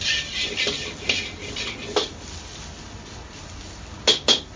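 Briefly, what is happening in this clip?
Shredded cabbage sizzling in a wok over a high gas flame.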